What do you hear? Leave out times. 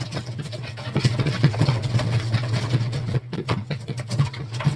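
Jumbo Wild coturnix quail moving about in a wire-floored cage.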